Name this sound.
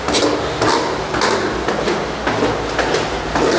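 footsteps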